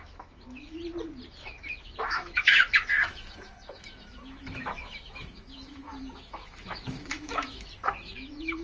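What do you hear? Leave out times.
Chickens clucking.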